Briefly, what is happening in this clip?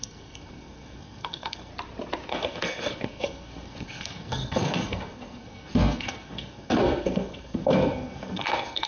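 Iced coffee being made in a tall glass jar: liquid pouring into the jar, light clinks, and a few thunks on the countertop.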